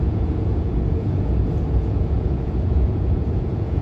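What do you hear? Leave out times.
Steady running noise of a Mercedes-Benz Citaro Hybrid city bus while driving, heard inside the passenger cabin: drivetrain and road noise.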